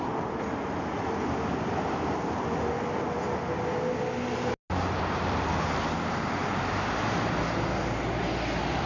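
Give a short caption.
Trams, Tatra T3 cars among them, running along street tracks beside road traffic: a steady rumble of wheels on rails and passing vehicles, broken by three abrupt cuts.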